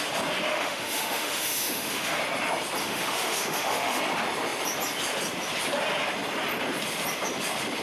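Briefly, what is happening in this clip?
Freight train's container flatcars and tank wagons rolling past at speed: a steady rumble of wheels on rail, clicking over rail joints and points.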